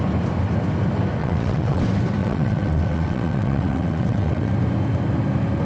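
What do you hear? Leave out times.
Cummins ISL9 diesel engine of a NABI 40-foot suburban transit bus, heard from the back of the cabin while the bus is under way.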